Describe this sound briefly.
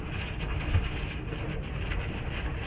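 Automatic car wash heard from inside the car: hanging cloth wash strips slapping and swishing across the windshield and body in a dense, uneven patter over a low rumble.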